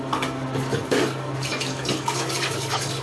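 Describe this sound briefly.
Kitchen clatter: scattered small clinks and ticks over a steady low hum.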